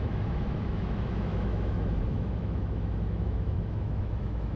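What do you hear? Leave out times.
Komatsu PC400LC-8 tracked excavator's six-cylinder diesel engine idling steadily with a low, even hum.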